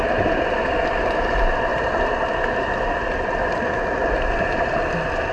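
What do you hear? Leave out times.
Underwater ambience heard through a GoPro Hero10's waterproof housing on the seabed: a steady rushing hiss of moving water.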